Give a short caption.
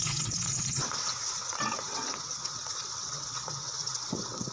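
Sliced onions sizzling in hot ghee in a pan, a dense crackle of fine pops.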